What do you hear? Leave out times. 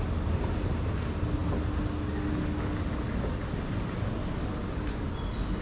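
Steady low rumble and hum of a running vehicle, with a held mid-pitched tone that fades in and out. A few short, high chirps are scattered through it.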